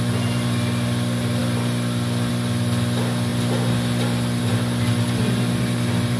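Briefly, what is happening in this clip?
Vibratory bowl feeder running, giving a steady hum as Teflon washers are shaken along its stainless steel spiral track.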